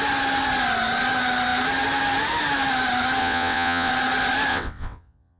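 FPV quadcopter's brushless motors and propellers whining at a steady, slightly wavering pitch. Near the end the whine cuts off suddenly with a couple of knocks as the quad touches down and its motors stop.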